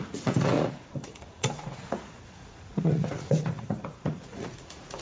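A few irregular soft knocks and clicks, handling noise from a handheld camera being moved about.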